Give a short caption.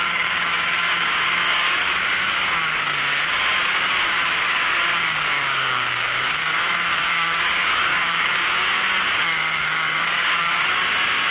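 Motorcycle engine heard onboard on a circuit lap, its pitch climbing, holding high, dropping as it slows and climbing again several times. A steady rush of wind on the microphone runs under it.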